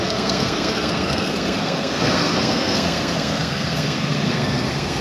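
Steady engine and road noise of a moving bus, heard from inside the driver's cab.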